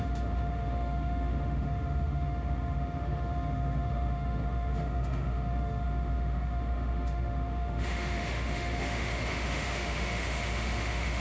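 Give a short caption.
Electric freight locomotive running under way, heard from inside the cab.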